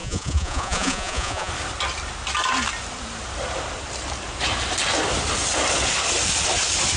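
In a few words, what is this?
building fire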